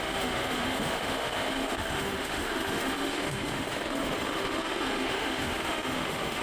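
An engine running steadily with a knocking rattle, unbroken throughout.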